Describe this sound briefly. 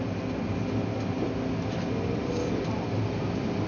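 MTR Kwun Tong Line M-train pulling out of a station, heard from inside a passenger car.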